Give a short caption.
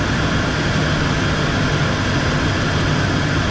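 ATR turboprop's engines and propellers droning steadily, heard from inside the cockpit during a landing approach: an even rush of noise with a constant low hum.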